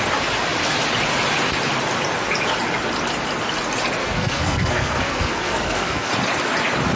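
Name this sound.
rain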